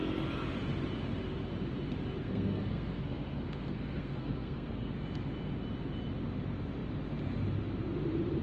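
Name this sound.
bicycle riding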